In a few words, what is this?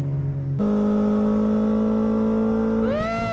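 motorcycle engine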